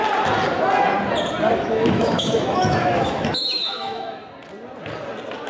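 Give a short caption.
Basketball game in a large gym: the ball bouncing on the hardwood, sneakers squeaking and players' and spectators' voices.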